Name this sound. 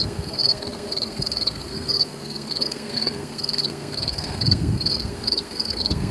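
cricket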